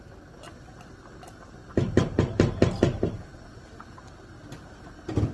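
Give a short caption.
Kitchen knocking as a metal can and a utensil are tapped against a cooking pot to empty thick condensed soup.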